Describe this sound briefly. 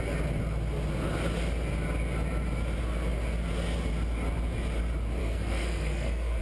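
Party boat's engines running steadily at cruising speed, with a constant low hum, mixed with wind and water rushing along the hull.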